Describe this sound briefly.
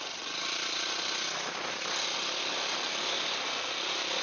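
Dirt bike engine running while riding along a trail, mixed with a steady rush of wind and road noise on the helmet-mounted camera.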